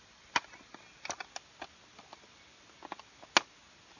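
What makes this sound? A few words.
LEGO bricks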